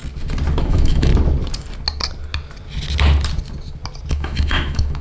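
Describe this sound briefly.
Whittling knife slicing and paring chips off a stick of hard black locust (Robinia) wood: irregular scraping cuts with sharp clicks as chips break away.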